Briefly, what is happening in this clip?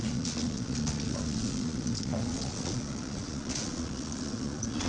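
London Underground District line train heard from inside the carriage: a steady rumble with a low motor hum and scattered clicks of the wheels over rail joints as it pulls into a station.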